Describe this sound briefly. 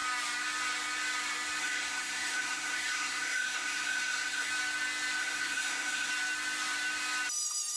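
Oscillating cast saw's electric motor running with a steady high whine as it cuts through an arm cast.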